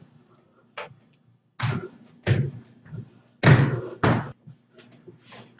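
Irregular knocks and thumps, a dozen or so, from hands pressing and folding stromboli dough on a china plate.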